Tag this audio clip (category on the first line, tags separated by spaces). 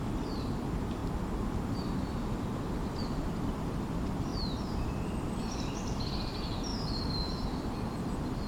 Soundscapes > Nature
natural-soundscape field-recording modified-soundscape sound-installation data-to-sound weather-data Dendrophone phenological-recording nature raspberry-pi